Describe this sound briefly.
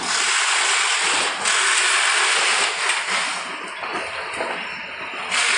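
Small carton packaging line running, with conveyor belts, tape sealer and sticker labeller.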